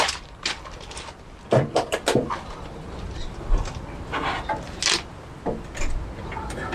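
Scattered metal clicks and knocks of a wire cooking rack being handled and slid into a Hark smoker cabinet as its metal door is opened, with a cluster of clinks about two seconds in and a sharper knock about five seconds in.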